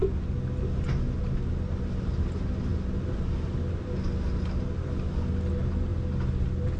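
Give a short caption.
Forest harvester's diesel engine and hydraulics running steadily under load, heard from inside the cab, with a few sharp knocks and clicks as the harvester head works a tree.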